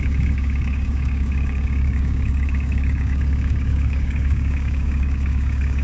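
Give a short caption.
Boat's engine running steadily.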